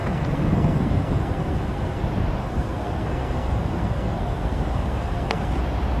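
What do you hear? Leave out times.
Open-air ambience with faint distant voices.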